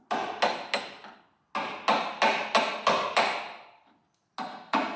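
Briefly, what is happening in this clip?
Hammer driving a screwdriver used as a chisel into thick body filler (bog) on a car's steel front guard, chipping it off.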